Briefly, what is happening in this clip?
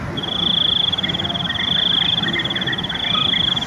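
Frogs calling.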